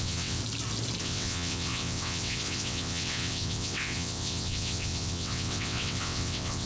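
Water dripping and trickling off a wet American Bully's coat onto a turf-covered table while shampoo lather is rubbed into its fur by gloved hands: many small wet ticks, with one sharper one about three and a half seconds in. A low steady hum runs underneath.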